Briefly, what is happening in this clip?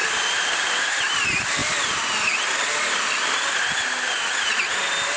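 Vitals Master Series EKZ 224 corded electric chainsaw cutting through a log, its motor whine dipping and recovering as the chain bites into the wood.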